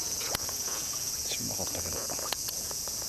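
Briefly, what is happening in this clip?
Dense insect chorus: a steady, high-pitched drone, with a few short knocks and splashes scattered through it.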